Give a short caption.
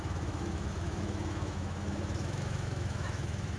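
A small engine running steadily with a low rumble.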